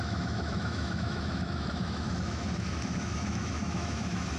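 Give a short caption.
Steady low drone of a passenger ferry's engines, with the rush of water churning along the hull mixed in.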